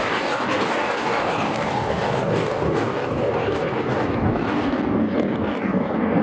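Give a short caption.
Sukhoi Su-22 jet engine at take-off power as the jet lifts off and climbs away.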